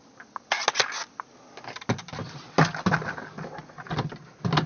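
Handling noise as a posable skeleton is settled into a Halloween casket prop: a short scraping rustle about a second in, then scattered light clicks and knocks.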